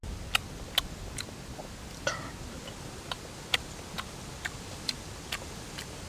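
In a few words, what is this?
chewing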